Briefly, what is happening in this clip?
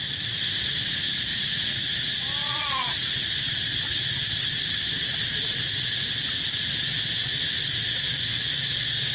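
Steady high-pitched drone of insects in the trees over a low hum.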